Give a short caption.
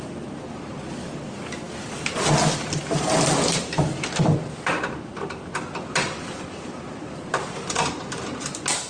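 Scattered clicks, taps and scrapes of a screwdriver and small metal parts of a Riello RDB oil burner being handled while it is taken apart, with a few sharper knocks as parts and screws are set down.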